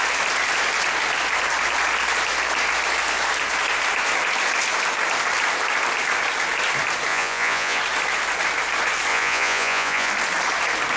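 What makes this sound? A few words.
applause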